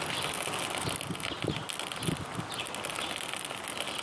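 Wood fire crackling in a steel fire pit as the kindling and split logs catch: faint, irregular small pops and ticks over a soft hiss.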